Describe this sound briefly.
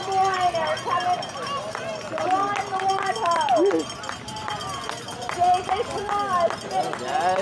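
Spectators calling out and cheering runners in at a race finish, with one person clapping close by.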